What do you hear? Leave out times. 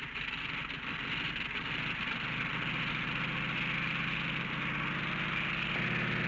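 Helicopter engine and rotor running. A rushing whir comes first.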